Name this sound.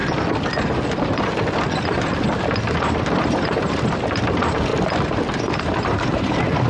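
horse cart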